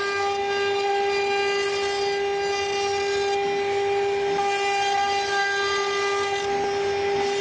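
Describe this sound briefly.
CNC router engraving letters into a wood panel: the spindle's steady high whine, with the rasp of the bit cutting the wood underneath it.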